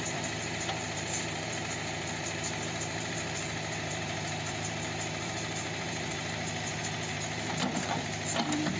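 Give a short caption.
JCB backhoe loader's diesel engine running steadily while working the backhoe's hydraulics.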